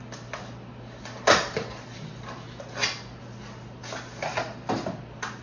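Small cardboard product box being opened by hand: its seal slit with a small cutter, then the box pulled and slid open. Scattered scrapes and taps; the sharpest tap comes about one and a half seconds in. A low steady hum runs underneath.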